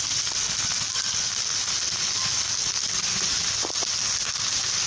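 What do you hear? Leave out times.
Small-fish curry sizzling and bubbling in the pan as its little water cooks off.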